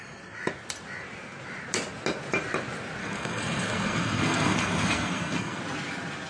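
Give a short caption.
Butcher's cleaver chopping rabbit meat on a wooden log block: a few light knocks.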